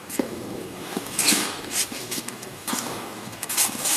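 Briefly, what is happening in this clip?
Sneakers scuffing and squeaking on a sports hall floor as a man steps forward and back through a footwork drill, with a run of short sharp scuffs.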